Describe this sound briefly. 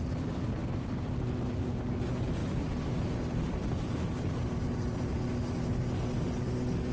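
Motorcycle engine running at a steady cruising speed, its pitch holding level, with road and wind noise on the microphone.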